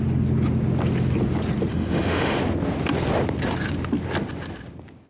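Handling noises in a plastic kayak: scattered sharp knocks and rustles as a sheepshead is worked onto a rope stringer, over a steady hiss of wind and water. The sound fades out about four and a half seconds in and breaks off, then wind hiss starts again.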